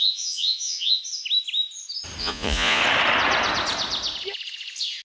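Birds chirping in quick repeated calls, then a sudden rush of noise and a single sharp shot-like crack about two and a half seconds in, the wash fading out about two seconds later.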